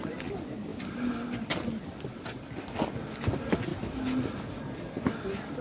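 Footsteps of a crowd climbing stone steps: irregular taps and scuffs, under faint chatter of people nearby.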